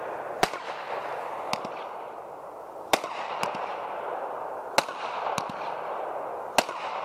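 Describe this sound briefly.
Big Fireworks "The Great One" 500-gram aerial repeater cake firing shot after shot.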